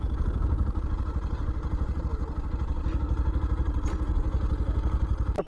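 Yamaha FZ V3 motorcycle's single-cylinder engine running steadily at low revs, a low even throb.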